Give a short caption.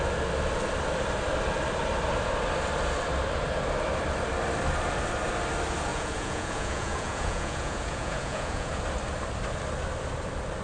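CASE IH Ecolo-Tiger 870 disk ripper pulled through corn-stalk ground by a Steiger 370 HD tractor under load: a steady, dense noise of steel disks and shanks cutting through soil and stalks, over the tractor's running engine.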